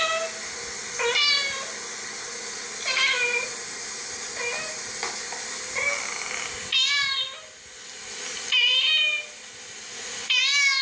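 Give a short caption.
Cat meowing on a video played through a TV's speakers.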